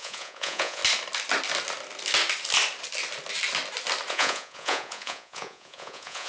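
Inflated latex modelling balloons squeaking and creaking as hands squeeze and twist them, a quick, irregular run of short rubbery squeaks with a few louder ones.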